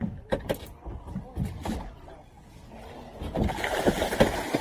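Sea water rushing and splashing against a small fishing boat's hull in a heavy swell. It swells up and grows loud about three and a half seconds in, after a few scattered knocks.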